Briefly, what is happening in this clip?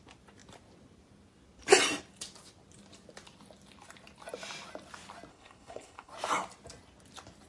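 Beagle at its water bowl, chewing and licking at a soaked tea bag.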